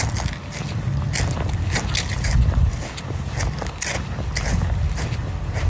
Soundscapes > Nature
Slow walk in leaves with wind
I recorded this on my iPhone 17 Pro Max or me walking slowly through the leaves in my yard.
crunch, footsteps, leaves, wind